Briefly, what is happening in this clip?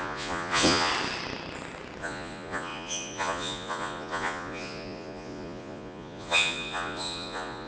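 Table tennis ball clicking off paddles and bouncing on the table during a rally, with scattered single bounces of the ball between points.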